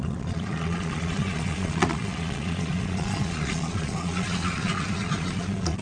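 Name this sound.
bubbling sugar syrup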